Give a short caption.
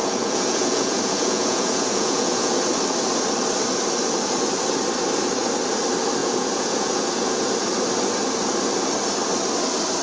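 Hot air balloon's propane burner firing in one long continuous burn: a loud, steady blast of noise that starts and cuts off abruptly.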